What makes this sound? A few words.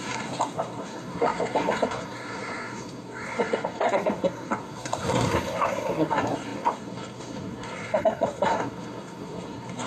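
chicken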